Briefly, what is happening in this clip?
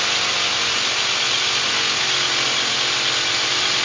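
Corded hammer drill boring into a concrete floor with a masonry bit, running steadily in three runs.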